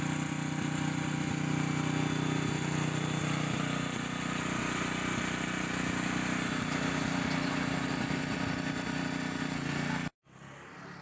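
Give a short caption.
Small portable generator for arc welding, its engine running steadily under load.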